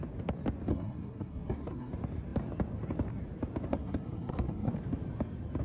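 Fireworks display: aerial shells bursting in rapid succession, a continuous rumble of booms with many sharp cracks layered over it.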